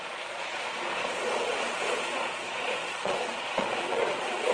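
Spice paste sizzling in hot oil in a pan, a steady frying hiss, while a spoon stirs it, with two sharp clicks of the spoon against the pan about three and three and a half seconds in.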